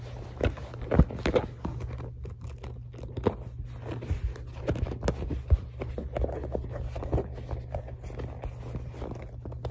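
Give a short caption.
Small red leather pouch handled up close: fingers tapping, rubbing and squeezing the leather in scattered crackles, scrapes and ticks.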